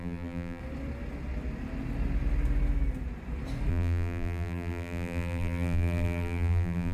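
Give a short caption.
Inside a moving Scania K230UB OmniLink bus: its five-cylinder diesel engine and the road give a steady low rumble.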